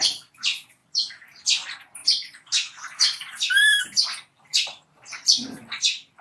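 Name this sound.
water splashing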